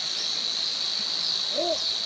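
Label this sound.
little bittern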